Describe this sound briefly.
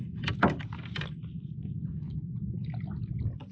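Several sharp knocks and clatters of fishing gear being handled against a kayak, bunched in the first and middle parts, over a steady low rumble.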